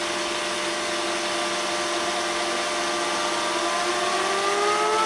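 Turbomolecular pump spinning up on its rebuilt hall-sensor motor drive: a steady whine of several tones that grows louder, then from about three and a half seconds in rises in pitch as the rotor accelerates.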